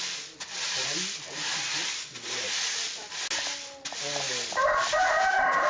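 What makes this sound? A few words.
rooster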